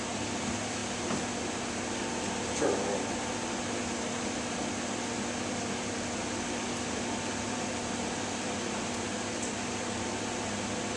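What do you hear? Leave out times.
Blower door fan running steadily as a hum with a few held tones, keeping the house depressurized at about 15 pascals for a leak check.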